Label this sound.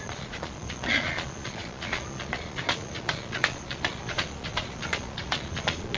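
footsteps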